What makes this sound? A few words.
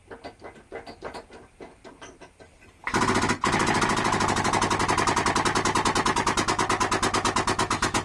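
hydraulic press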